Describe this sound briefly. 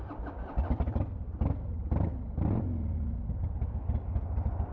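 Harley-Davidson CVO Wide Glide's V-twin engine being started.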